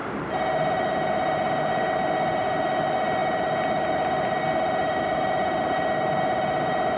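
A steady alarm tone starts about half a second in and holds unchanged, over a background hiss.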